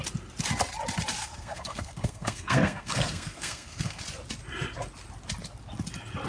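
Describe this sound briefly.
Gordon Setter puppy running, its paws thudding irregularly.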